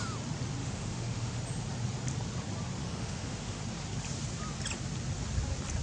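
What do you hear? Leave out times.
Steady outdoor background noise with a low rumble and a faint hiss.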